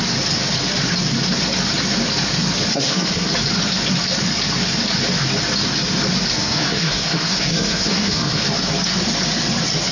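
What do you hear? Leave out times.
Steady rush of water circulating in an aquarium, with scattered faint ticks.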